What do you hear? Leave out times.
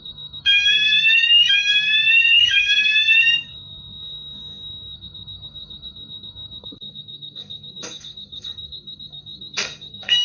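Fire alarm sounder going off in two loud bursts.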